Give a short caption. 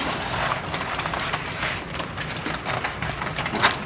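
Aluminium foil crinkling and crackling as it is crumpled and pressed by hand over a paper plate and cup.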